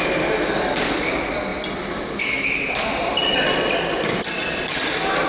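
Badminton play on an indoor court: court shoes squeaking on the sports floor several times, then a couple of sharp racket hits on the shuttlecock near the end, over echoing background chatter in the hall.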